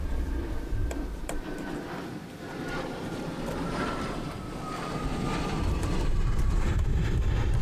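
A distant engine passing by: a low rumble that grows louder over the last few seconds, with a faint whine slowly falling in pitch, and a few light clicks.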